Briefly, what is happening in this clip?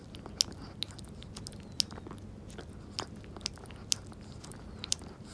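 Chihuahua licking and smacking at the tip of a feeding syringe as liquid food is squeezed into her mouth.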